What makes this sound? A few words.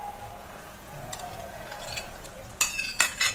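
ladle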